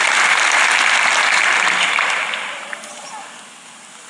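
Large audience applauding, dying away over about three seconds.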